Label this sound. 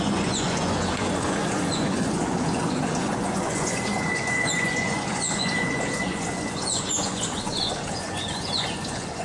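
bird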